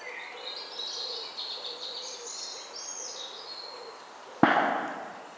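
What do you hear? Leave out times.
Several small birds chirping and singing at once, in short high phrases throughout.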